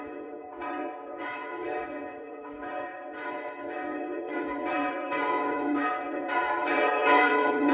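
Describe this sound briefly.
Church bells ringing, several bells of different pitch struck one after another, each stroke leaving a long hum. The ringing grows steadily louder throughout.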